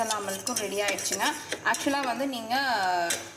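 A metal spoon stirring milky tea in a ceramic mug, with sharp clinks against the mug's sides, mostly in the second half, under a woman's voice.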